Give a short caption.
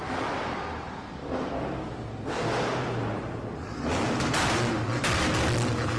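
Cars driving past one after another inside a concrete parking garage, engines revving up and down in several loud pulls, the exhaust echoing off the concrete.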